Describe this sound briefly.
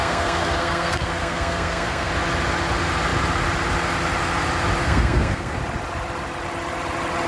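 Dodge Ram 2500 pickup's engine idling steadily. It is first heard close up under the open hood, with a steady whine over the running.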